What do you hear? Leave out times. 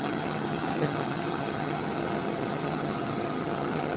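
Sony CV-2000D reel-to-reel videocorder running in playback: a steady whir and hiss with a thin high whine.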